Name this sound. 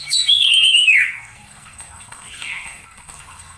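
leafbird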